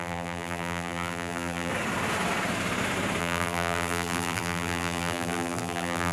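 Steady street traffic noise, vehicle engines running and passing.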